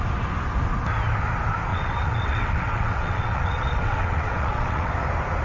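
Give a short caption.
Steady road traffic noise from a nearby highway, a continuous rumble and hiss of passing cars.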